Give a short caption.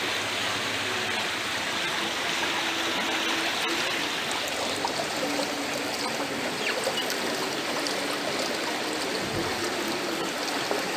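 Shallow, rocky river flowing fast over stones: a steady, continuous rush of water.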